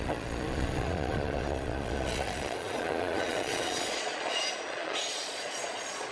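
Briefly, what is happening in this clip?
Passenger coaches of a China Railway 25G train rolling past close by: steady wheel-on-rail noise with rhythmic clickety-clack over rail joints and a thin, high wheel squeal in the later part.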